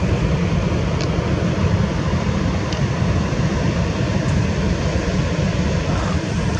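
Wind buffeting the microphone: a steady, choppy low rumble with a few faint ticks.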